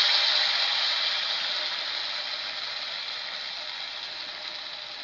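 Batter-coated chapati pieces deep-frying in hot oil, a steady sizzle that is loudest just after they go in and slowly dies down.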